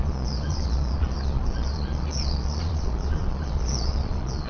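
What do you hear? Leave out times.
Many small birds chirping continuously, quick high chirps overlapping one another, over a steady low background rumble.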